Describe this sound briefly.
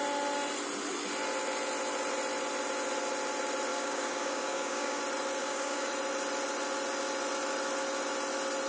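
Small CNC milling machine chamfering an aluminium block with a chamfer bit: a steady spindle and motor whine over the cutting noise and a steady hiss from the mist-coolant nozzle.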